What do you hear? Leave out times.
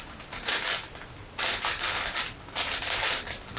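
A 5x5 speedcube being turned fast by hand: faint, rapid clicking of the plastic layers, in quick bursts with short pauses between.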